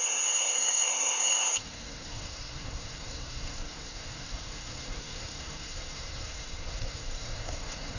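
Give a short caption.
Insect chorus: a steady high-pitched ringing drone in two pitches, slowly swelling.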